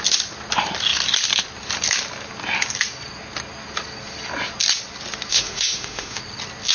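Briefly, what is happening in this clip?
Steady high-pitched insect drone from the surrounding vegetation, with many scattered sharp clicks and knocks.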